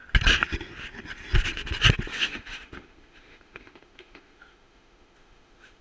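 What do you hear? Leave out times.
Action camera being jostled, rubbing and scraping against a jacket with several dull knocks.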